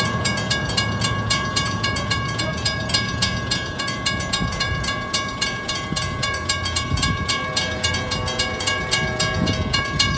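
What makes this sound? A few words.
crossing bell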